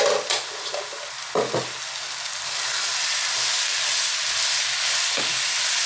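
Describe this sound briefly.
Vegetables sizzling in a frying pan as cooked rice is tipped in and stirred with a wooden spatula.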